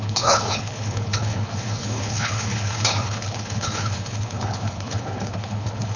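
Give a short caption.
Soy sauce sizzling in a hot wok around a whole frying chicken.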